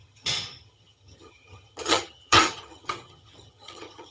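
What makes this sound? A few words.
saucepan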